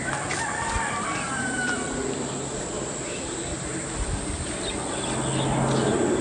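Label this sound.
rooster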